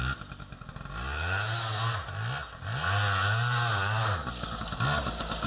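Yamaha BW80 Big Wheel's small two-stroke single-cylinder engine revving up and down in several surges as the bike is ridden through snow, its pitch rising and falling about once a second.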